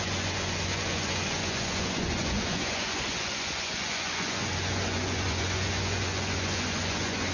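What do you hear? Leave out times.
Steady rushing noise of a PDQ LaserWash 4000 touchless car wash at work.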